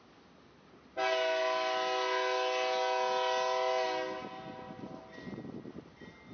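Diesel locomotive air horn sounding one long blast of about three seconds, several notes at once, starting about half a second in and cutting off.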